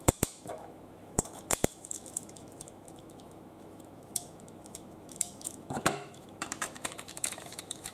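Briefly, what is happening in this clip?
Hard plastic toy trains and playset pieces clicking and clacking as they are handled: single sharp clicks, a run of small ticks.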